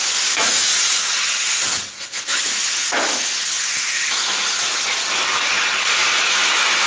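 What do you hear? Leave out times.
Stovetop pressure cooker whistling: steam jets out under its weight valve in a loud hiss that starts suddenly.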